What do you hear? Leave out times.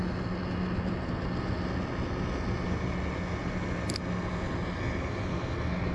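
Bow-mounted electric trolling motor running with a steady hum, with wind rumbling on the microphone.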